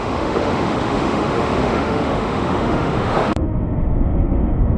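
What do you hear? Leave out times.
Wind buffeting the microphone over surf washing against coastal rocks, a steady rushing noise with a heavy low rumble.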